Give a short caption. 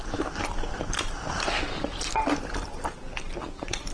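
Thin cooked snail shells cracking and crunching as fingers pick them apart, a dense, irregular run of small snaps and clicks.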